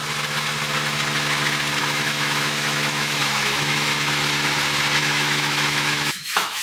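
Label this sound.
motor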